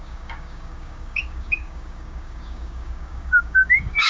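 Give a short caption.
Crimson rosella calling.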